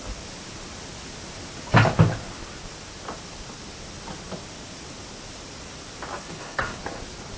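Black plastic jerrycan set down on a concrete floor with two loud knocks about one and a half seconds in. Near the end come smaller clicks and knocks as its cap is handled.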